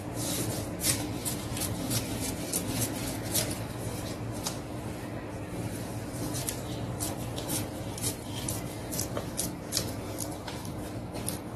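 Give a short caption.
Scissors snipping and stiff fabric rustling as it is handled and cut: a string of short, crisp, irregular snips and rustles over a steady low hum.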